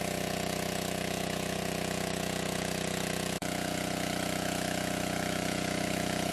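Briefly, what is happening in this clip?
Hyundai petrol-engine water pump running steadily at a constant speed while pumping.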